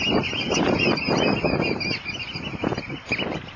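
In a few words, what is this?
oystercatcher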